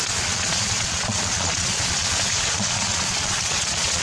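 Rain and drips falling on wet forest leaves: a steady hiss with scattered single drops striking close by, over a low rumble.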